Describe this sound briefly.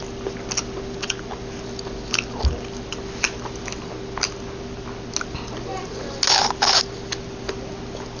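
Close-up chewing of kimchi and crispy fried food: soft wet mouth clicks and small crunches at irregular intervals.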